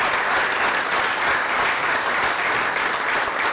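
Crowd applauding, a dense, steady clapping of many hands.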